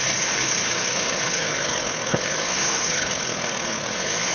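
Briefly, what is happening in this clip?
Tractor engine running close up.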